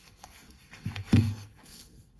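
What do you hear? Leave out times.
Cardboard box and its cardboard insert being handled.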